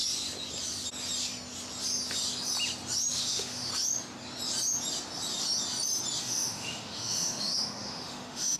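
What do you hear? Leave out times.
Birds chirping and calling over the steady hum of an air-conditioning unit.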